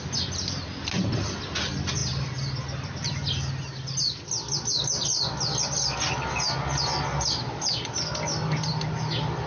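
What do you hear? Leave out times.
Small birds chirping in quick falling notes throughout.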